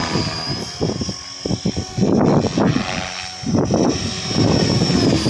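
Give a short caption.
Gaui X5 electric RC helicopter flying aerobatics in idle-up: a high, steady motor and rotor whine whose pitch dips briefly several times under load, with irregular loud rushes of noise.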